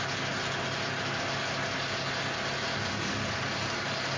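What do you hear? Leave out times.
Fire engine's diesel engine idling with a steady, even hum.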